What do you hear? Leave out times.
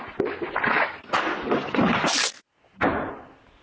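Wakizashi blade slicing through plastic water bottles full of water: a series of sharp cuts and splashes, with abrupt breaks between them.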